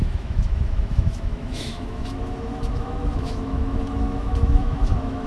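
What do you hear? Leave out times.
Outdoor wind rumble on the microphone.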